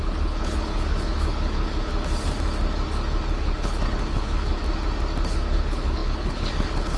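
Steady low rumble and hiss of background noise, with faint small clicks of hand and tool work on a mountain bike's headset top cap.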